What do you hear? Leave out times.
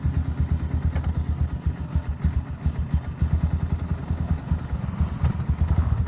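Motorcycle engine idling with an even low chug.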